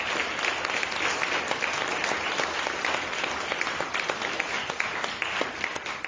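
An audience applauding: many hands clapping in a dense, steady patter that cuts off suddenly at the end.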